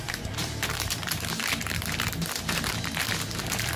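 Clear plastic bag crinkling in the hands as it is turned over, in irregular crackles.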